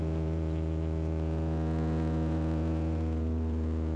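Bombardier Dash 8-100 turboprop engine and propeller heard from inside the cabin in flight: a steady deep drone made of a stack of even, unchanging tones.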